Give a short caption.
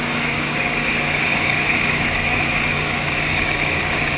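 V8 engine of a tunnel-hull jet boat running steadily under way, with a constant rushing noise.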